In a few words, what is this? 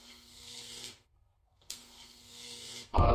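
sound effect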